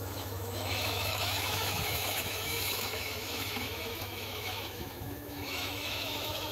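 Electric motor and gears of a radio-controlled rock crawler truck whining at low speed as it crawls over rocks, over a low steady rumble.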